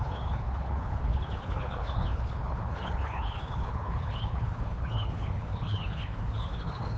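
A small bird chirping in a string of short, arched calls over a steady low outdoor rumble, with one brief low thump about two seconds in.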